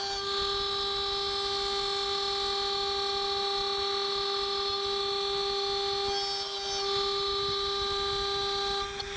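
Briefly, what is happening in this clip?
HSD 10 hp CNC router spindle driving a spiral end mill through 6061-T6 aluminium plate, a loud, steady, high whine with several overtones that shift as the cut changes direction.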